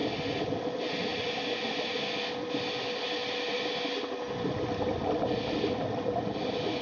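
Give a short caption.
Electric thruster motors of a homebuilt underwater ROV running, heard underwater: a steady whine at one pitch over a churning rush.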